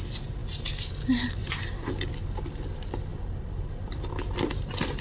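Metal chain strap of a handbag clinking and rattling as the bag is handled, in scattered light clicks, over a steady low hum.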